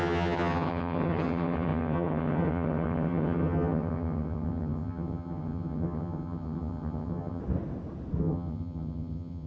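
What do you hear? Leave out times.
Thunder.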